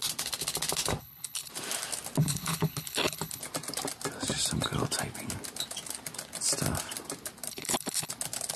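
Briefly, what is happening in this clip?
Fingers tapping and clicking on a hard object in quick, irregular strokes, like typing, with a few sharper, louder clicks scattered through.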